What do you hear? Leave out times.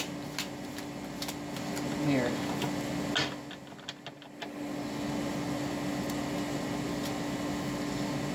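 Steady mechanical hum with a low constant tone from a room appliance.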